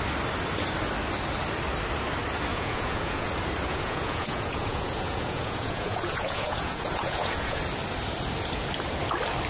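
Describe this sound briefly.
Water swishing and trickling around a person wading chest-deep through a river while pushing a floating inner tube, with a few sharper splashes. A steady high insect drone runs underneath.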